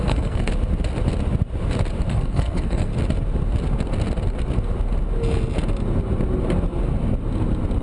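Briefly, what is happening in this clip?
Inside the cabin of a 2007 BMW Z4 M Coupe on track, its straight-six with an aftermarket aFe intake runs under loud wind and road noise at high speed.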